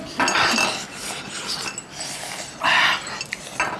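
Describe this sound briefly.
Eating at the table: hands tearing cooked chicken over a steel plate.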